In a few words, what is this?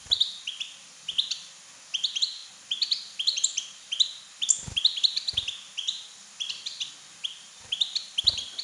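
goldfinch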